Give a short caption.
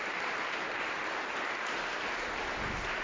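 Audience applauding, breaking out suddenly as the accordion piece ends and going on steadily.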